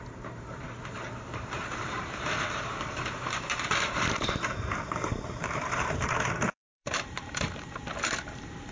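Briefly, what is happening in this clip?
Plastic clicks and clacks from a toy tram being handled, sharp and scattered, as its roof buttons are pressed and its parts worked.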